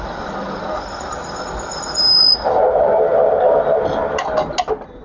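Metal lathe running while a cutting tool faces a steel washer blank in the chuck. The cut starts with a high-pitched squeal, turns to a coarser, heavier cutting noise about halfway through, and drops off abruptly just before the end.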